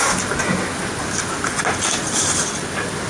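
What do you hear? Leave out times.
Hands handling and pressing a folded paper model part and its tape against a tabletop: a few soft rustles and taps.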